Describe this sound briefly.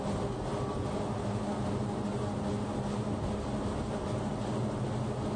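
Historic tram running along its rails, heard from inside the car.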